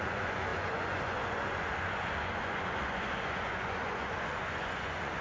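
Airbus A320's IAE V2500 turbofans at climb power as the jet departs, a steady jet noise with a strong hiss in the middle range and a few faint steady tones beneath.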